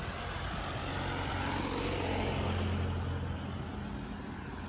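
A motor vehicle passing close by on the road: its engine hum and tyre noise swell to a peak about two to three seconds in, then fade.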